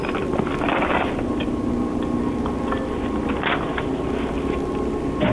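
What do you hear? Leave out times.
A vehicle's steady running hum with scattered knocks and handling noises.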